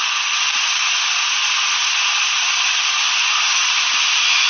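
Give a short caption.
Portable table saw running steadily while vinyl plank flooring is fed through it, a constant hiss that grows slightly busier.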